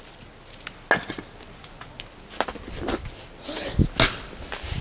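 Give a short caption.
An axe splitting firewood on a chopping stump.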